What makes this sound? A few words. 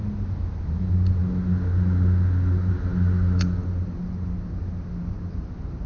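traffic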